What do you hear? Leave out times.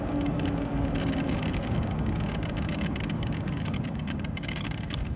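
Wind rushing over a body-worn camera and tyre noise from an electric bike ridden along a road.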